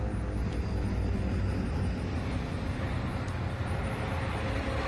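Federal Signal 2001-130 rotating electromechanical warning siren at the end of its one-minute alert test: its steady tone fades within the first second or so as it winds down, leaving a low rumble.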